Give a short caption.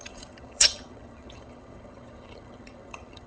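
Close-miked biting and chewing of a chicken sandwich with crispy fried chicken, melted cheddar and a toasted bun: wet, squishy mouth sounds with small crunches and clicks.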